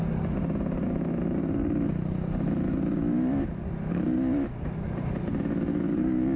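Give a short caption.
Enduro motorcycle engine running hard and revving up and down with the throttle.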